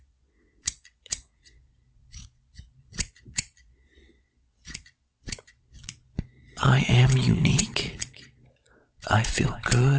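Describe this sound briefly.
Scissors snipping in short, sharp cuts, scattered irregularly throughout.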